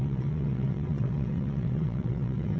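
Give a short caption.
A steady low hum, like a fan or appliance running, with a couple of faint ticks.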